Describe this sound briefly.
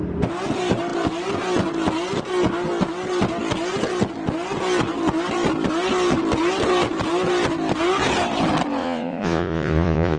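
Car engine revved up and held bouncing on the rev limiter, with a fast rattle of crackles from the exhaust.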